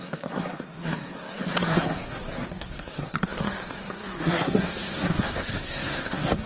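Wind buffeting the microphone, with a deep rumble setting in about one and a half seconds in, over rustling and sharp knocks while a hooked pike is wrestled out of the water.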